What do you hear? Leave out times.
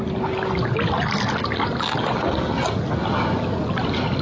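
Shallow water sloshing and splashing around a peacock bass held by hand at a rocky shoreline, with scattered small clicks and knocks.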